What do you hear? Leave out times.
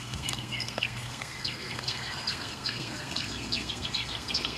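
Outdoor ambience of birds singing.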